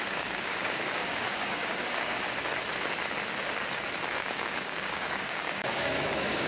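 Rain falling steadily onto shallow standing water, a continuous hiss of drops on the surface. About five and a half seconds in, the sound turns louder and a low rumble joins it.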